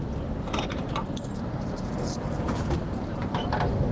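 A food vending machine dispensing a packet: a few sharp clicks and clinks, then a quick run of clicks and clatter near the end as the plastic pickup flap is pushed open.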